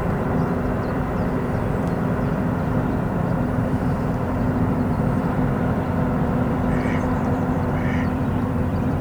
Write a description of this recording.
schiffe, rhein, wasser, fahhrrad, wellen, plätschern